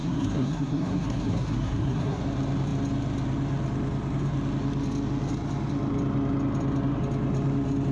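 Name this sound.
lawn mower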